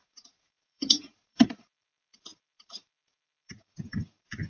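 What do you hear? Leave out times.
Computer mouse clicking.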